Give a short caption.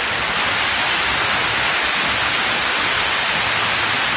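Water rushing steadily down a sloping weir spillway and splashing into the channel below, an even, unbroken rush.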